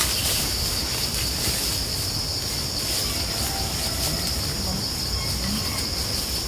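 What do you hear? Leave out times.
Insects chirring steadily at one high pitch.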